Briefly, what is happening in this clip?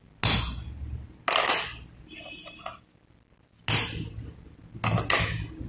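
Slate pencil sticks clinking and rattling against each other as a hand stirs through a heap of them.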